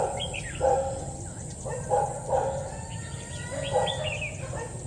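Red-whiskered bulbul giving short chirping phrases, mixed with a dog barking several times nearby.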